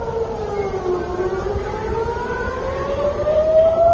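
Civil-defence air-raid siren wailing as an alert for an incoming rocket attack. Its pitch falls for about the first second, then rises slowly through the rest.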